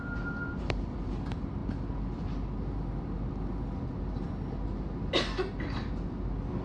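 Citadis Dualis tram-train at a stop: a steady high door warning tone stops under half a second in, with a couple of sharp clicks as the doors shut. Then comes the steady low rumble of the tram-train, with a short hiss about five seconds in.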